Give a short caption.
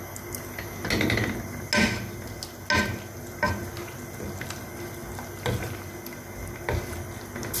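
Wooden spatula stirring and turning chicken pieces in sauce in a nonstick frying pan: intermittent scrapes and knocks against the pan.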